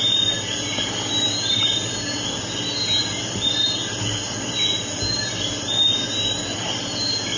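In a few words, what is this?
whisk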